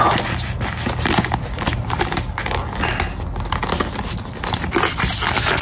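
USPS padded flat rate envelope and the plastic-wrapped pack of shipping labels crinkling and rustling as the pack is forced into the tightly filled envelope, with a steady run of irregular sharp crackles.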